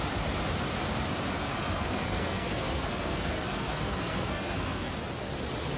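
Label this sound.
waterfall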